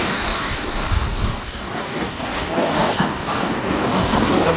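Large-scale brushless electric RC cars running on a dirt track, their motors whining and changing pitch up and down in the second half.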